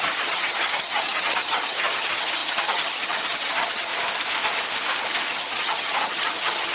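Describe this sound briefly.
Heavy storm downpour beating on paving and a parked car: a dense, steady hiss with many small sharp taps.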